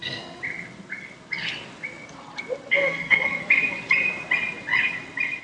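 A bird calling in a series of short, repeated chirping notes, about two a second at first and quickening to about three a second partway through.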